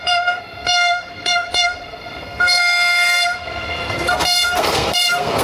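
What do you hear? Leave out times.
Siemens Desiro VT642 diesel multiple unit sounding its horn in a quick series of short toots and a few longer blasts.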